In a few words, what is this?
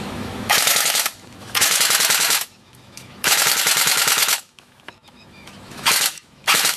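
airsoft gun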